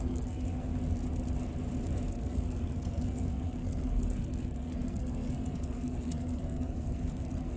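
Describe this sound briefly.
Steady road noise inside a car's cabin at highway speed: a low tyre-and-engine rumble with a constant hum.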